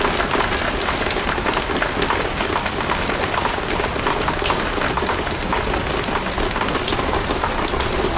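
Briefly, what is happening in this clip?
Water falling in a steady patter.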